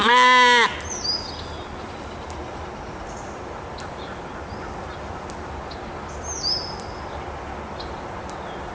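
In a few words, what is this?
sheep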